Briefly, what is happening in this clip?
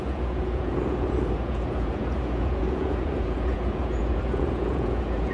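Domestic cat purring steadily while being stroked by hand.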